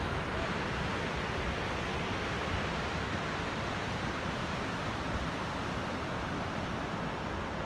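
A mountain river rushing through rapids, with small waterfalls spilling into it: a steady rushing noise.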